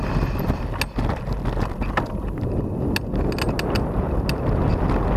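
Wind buffeting the microphone of a mountain bike riding downhill at speed, with scattered sharp clicks and rattles from the bike on the rough track.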